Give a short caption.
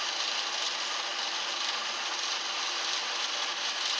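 Optare Solo bus engine heard from inside the saloon, running with a loud, rasping mechanical noise, the sign of the engine fault this bus has.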